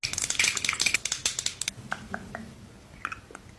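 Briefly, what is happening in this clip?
Close-miked sticky crackling and clicking of a brush working a thick glitter gel.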